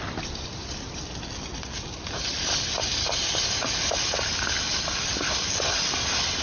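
Popcorn popping in a pot on a gas stove: a sizzling hiss that swells about two seconds in, with sharp pops coming irregularly over it.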